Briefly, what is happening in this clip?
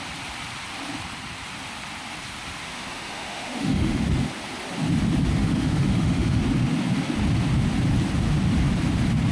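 Rushing white water of a boulder-strewn mountain river, a steady hiss.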